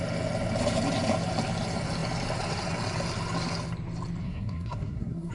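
Water being poured into a glass beaker, faint, dying away about three and a half seconds in, over a steady low hum.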